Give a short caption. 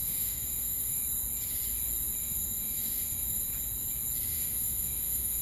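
Crickets chirping in a steady ambient chorus: a continuous high-pitched trill with a regular, evenly repeating chirp beneath it.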